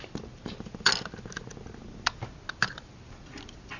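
Small plastic Lego pieces clicking and knocking as they are handled and pulled off the model: a few sharp, irregular light clicks.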